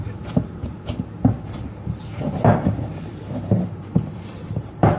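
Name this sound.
spatula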